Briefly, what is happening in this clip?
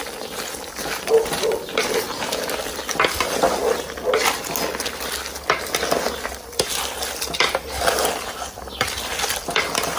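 A wooden spoon stirring crawfish and shrimp in a large aluminium pot, with irregular knocks, scrapes and clinks against the pot. The sauce simmers steadily underneath.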